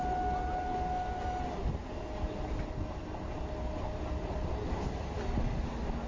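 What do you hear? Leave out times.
EMU local train running on the rails, heard from inside the coach by an open window: a steady heavy rumble with some clickety-clack.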